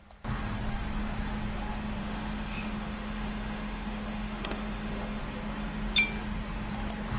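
Steady hum and hiss that cuts in suddenly about half a second in, loudest over the next second or so. A few sharp clicks follow later on.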